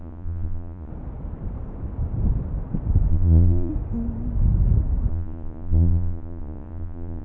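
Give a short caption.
City street noise: a steady low rumble of traffic, picked up on a body-worn camera.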